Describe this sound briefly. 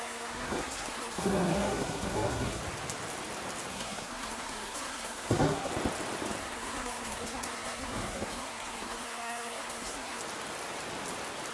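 Steady rain falling.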